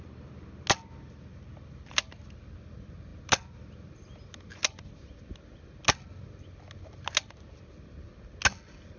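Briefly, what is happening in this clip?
A series of sharp pops at an even pace.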